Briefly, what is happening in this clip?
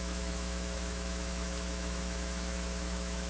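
Steady electrical mains hum with a faint hiss: a low, unchanging drone with several higher tones stacked above it.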